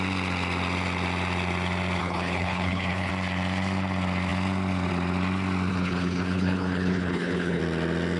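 Pulling tractor's engine running loud and steady at constant revs, its pitch dipping slightly about seven seconds in.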